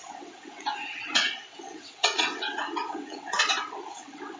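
Light clicks and knocks of metal table-frame parts and small hardware being handled, a few separate sharp taps about a second apart.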